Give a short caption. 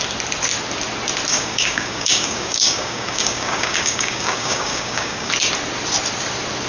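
Soft Coated Wheaten Terrier puppies shuffling and climbing over each other on carpet: faint, scattered scratches and clicks.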